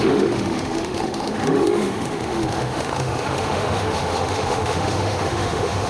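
Ford Mustang engine idling at the drag strip start line, with two short throttle blips in the first two seconds.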